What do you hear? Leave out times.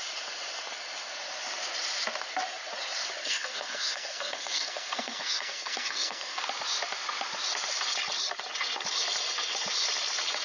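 Brush whisking water, foaming agent and crushed ore in a plastic bucket: a continuous fizzing hiss with fine crackling of froth bubbles and small scrapes of the brush. This is the frothing stage of froth flotation, where air whipped into the slurry floats the gold-bearing sulphide grains.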